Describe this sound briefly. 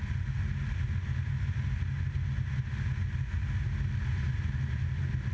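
A drone's motors and propellers running steadily in flight, heard through the camera it carries, with wind rumbling on the microphone underneath.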